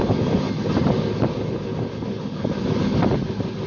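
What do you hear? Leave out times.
Passenger train running at speed, heard loud from an open coach doorway: a steady rumble of wheels on the rails with frequent sharp clacks over the joints.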